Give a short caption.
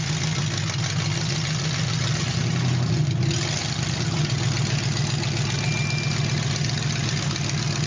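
Austin-bodied gasser hot rod's engine idling loudly and steadily, with a few small rises in revs.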